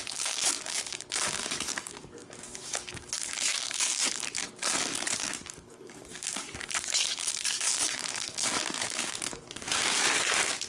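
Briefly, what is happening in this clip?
Foil wrappers of Topps trading-card packs crinkling and tearing as pack after pack is ripped open by hand, in repeated bursts with short pauses between.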